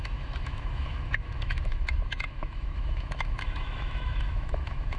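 Wind and road rumble on the microphone of a motorbike riding through heavy rain, with scattered sharp ticks of raindrops striking the camera.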